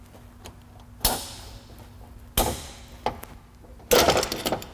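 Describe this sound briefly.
Metal locking C-clamps being released from a cast power steering pump and set down on a steel workbench: a run of separate metallic clanks, clicks and scrapes, several of them sharp, with quieter handling in between.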